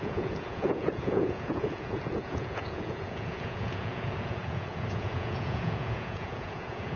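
Diesel engine of a Scania fire engine running at idle, under wind buffeting the microphone, with gusts swelling about half a second in.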